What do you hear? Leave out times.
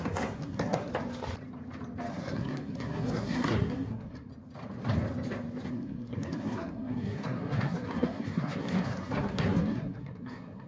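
Large steel tank being crushed and torn by a tracked excavator's grapple: irregular heavy metal crunches, scrapes and knocks over the steady hum of diesel engines and hydraulics under load.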